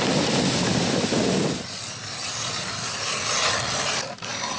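A sled of ice-fishing gear dragged through deep snow. About two seconds in, a hand-cranked ice auger takes over, its blades scraping and cutting as it bores down through the lake ice.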